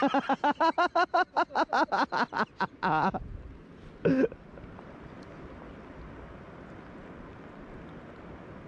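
A man laughing in a fast run of short 'ha' bursts for about three and a half seconds, then a brief vocal sound, followed by steady low wind noise on the microphone by the river.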